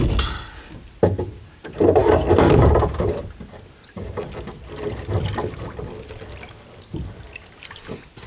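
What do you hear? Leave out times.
Irregular knocks and thumps, with rustling and scraping between them, as a person climbs aboard a homemade pedal boat and grabs and shifts its pipes and metal frame.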